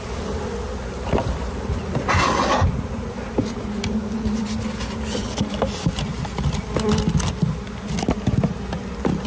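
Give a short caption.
A crowd of honeybees buzzing around the mini mating nucs, a steady drone throughout, with scattered short clicks and knocks over it.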